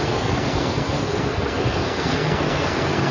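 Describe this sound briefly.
Steady rush of a wet city street in the rain: traffic and rain hiss, with wind buffeting the phone's microphone.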